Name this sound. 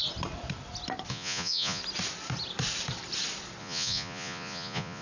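hammer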